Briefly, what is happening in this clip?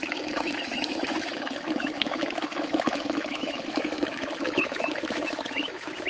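Water pouring and trickling steadily into a shallow pool, with small splashes.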